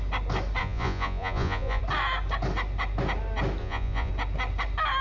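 Domestic rooster and hen clucking and calling during courtship: a sharp call about two seconds in and a louder one near the end, with lower clucks between. A rapid, even ticking runs underneath.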